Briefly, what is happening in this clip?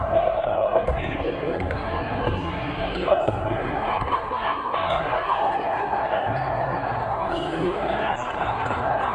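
Indoor basketball game: the ball bouncing on the hardwood gym floor, with players and people courtside calling out throughout, echoing in the large hall.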